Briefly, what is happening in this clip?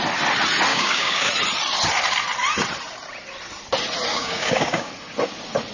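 Large brushless electric RC car driving hard.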